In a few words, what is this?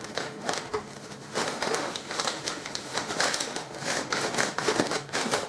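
paper bag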